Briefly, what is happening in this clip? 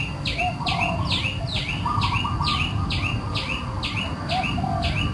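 Birds calling in an orchard.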